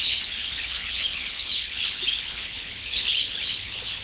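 Many budgerigars chattering at once: a dense, unbroken high twittering.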